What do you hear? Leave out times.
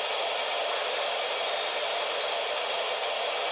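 O-gauge model locomotive standing with its sound system and smoke unit running: a steady hiss with faint high tones in it, level throughout.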